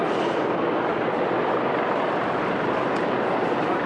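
A steady, loud, engine-like outdoor roar that does not change.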